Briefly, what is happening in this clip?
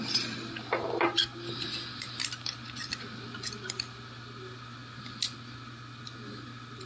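Light, scattered metallic clicks and taps from an ASSA 600 pin tumbler lock being gutted, its pins and springs taken out one by one.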